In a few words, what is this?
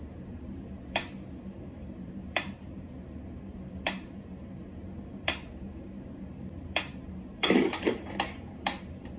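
metronome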